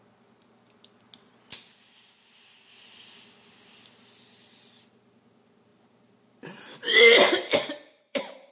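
A lighter clicks twice, then a steady soft hiss for a few seconds as a glass pipe packed with weed and shatter is lit and drawn on. About six and a half seconds in comes a burst of loud coughing as the smoke comes out, with a shorter cough just after.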